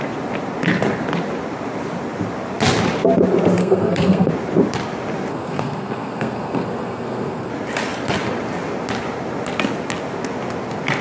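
Volleyballs being struck and bouncing on a hardwood gym floor: a handful of sharp slaps and thuds that echo in the gym, the loudest a little under two and a half seconds in, followed by a brief squeak and a short cluster of lighter knocks, then a few scattered taps near the end.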